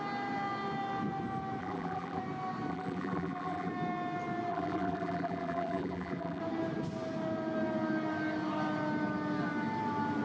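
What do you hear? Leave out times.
Fire engine's mechanical siren winding down, its pitch falling slowly and steadily.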